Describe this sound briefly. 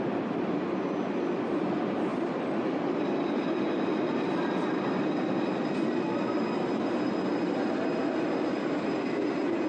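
Alstom Citadis 302 electric light-rail tram running into an underground station platform.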